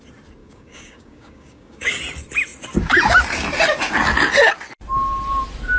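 A puppy whining and yelping in high, sliding cries for about three seconds, over rustling, after a quiet start. Near the end come a low hum and a few short, steady whistle-like notes.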